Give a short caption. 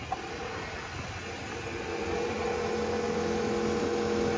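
Turbocharged Yamaha Wolverine RMAX 1000 side-by-side driving on a gravel road as it slows, heard from the seat: wind and tyre noise over the running engine.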